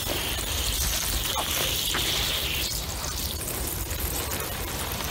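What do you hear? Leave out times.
Water pouring faintly from a hose-fed watering wand into the soil of a planting hole around a transplanted pepper seedling.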